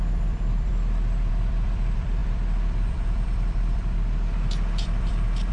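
Diesel engine of a Class A delivery truck running steadily, a constant low drone heard from inside the cab, with a few short clicks about four and a half seconds in.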